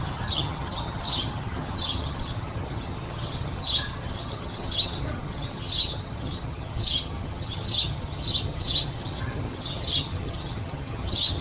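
Small birds chirping: short, high calls come irregularly, about two a second, over a faint low hum.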